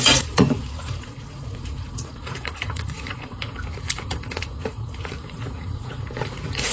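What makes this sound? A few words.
frying food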